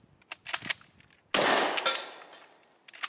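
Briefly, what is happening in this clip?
Pump-action shotgun's slide rammed back and forward in a few sharp metal clacks, clearing a stovepipe (a spent hull caught in the ejection port).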